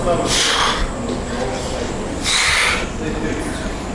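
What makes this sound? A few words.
breathing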